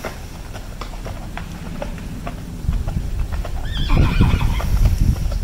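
Hooves clopping on packed dirt in a steady run of soft hoofbeats, with a horse whinnying briefly about three and a half seconds in.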